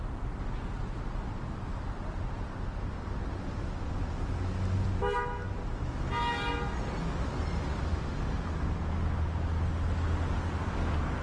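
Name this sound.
car horn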